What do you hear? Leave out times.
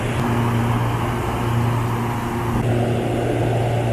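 Electric commuter train (CPTM Line 8-Diamante EMU) pulling out of the station.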